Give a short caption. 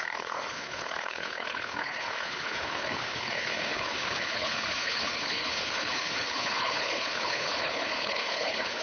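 MD 500-series light turbine helicopter hovering low over snow and setting down on its skids, its rotors and turbine running with a steady, fast rotor beat.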